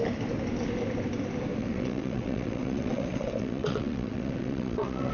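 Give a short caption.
Hot water poured from a plastic measuring cup into a glass jar of salt, with a few sharp knocks of the cup against the jar.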